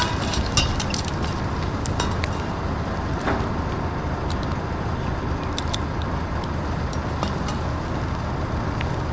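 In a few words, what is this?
engine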